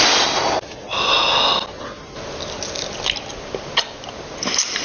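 Chewing and biting on a piece of chicken jerky, with scattered sharp clicks and crackles from the plastic package. A crinkly rush at the very start and a short high-pitched sound about a second in are louder than the chewing.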